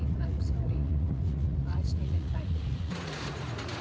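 A car's engine gives a steady low rumble, heard from inside the cabin. About three seconds in, the rumble gives way to a loud hiss as a car comes on over wet ground.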